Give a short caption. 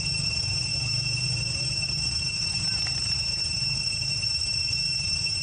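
Insects droning steadily in a continuous high-pitched chorus of several even tones that never break, over a low rumble.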